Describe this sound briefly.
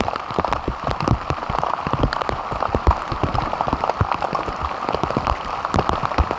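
Steady rain falling on a tarp shelter roof: a dense scatter of separate drops striking.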